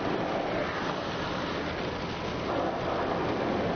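Heavy rain falling on a car's roof and windscreen, heard from inside the moving car, mixed with the hiss of tyres on a wet road. Steady and loud throughout.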